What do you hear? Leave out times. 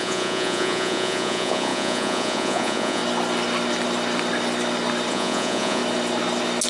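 Steady hum and water noise of aquarium pumps and filters running in a fish room.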